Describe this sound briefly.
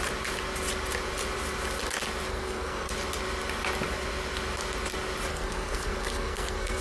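Tarot cards being handled.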